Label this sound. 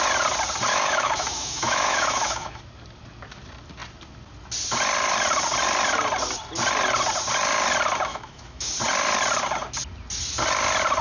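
paint sprayer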